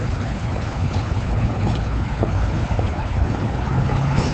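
City street traffic noise with wind buffeting the microphone: a steady low rumble, with a vehicle engine hum coming up a little louder near the end.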